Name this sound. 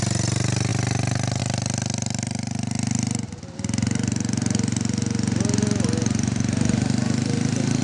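ATV engine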